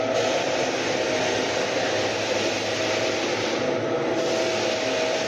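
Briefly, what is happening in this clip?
Walk-behind drum floor sander running continuously, its motor giving a steady whine under the grinding hiss of the abrasive drum on a wooden floor.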